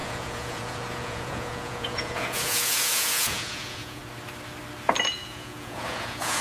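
Vehicle workshop sounds: a steady low hum, a burst of hissing air lasting about a second, then a sharp metallic clink that rings briefly, and a shorter hiss near the end.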